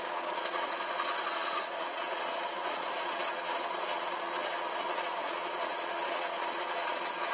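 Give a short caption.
Bandsaw running and cutting small turned wooden handles, a loud, dense, steady noise.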